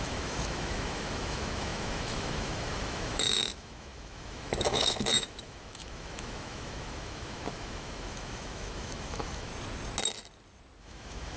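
Small glassy clinks as beads and a metal stick pin are handled over a clear dish: a sharp clink about three seconds in, a quick cluster of clinks around six seconds, and one more near the end, over a faint steady hiss.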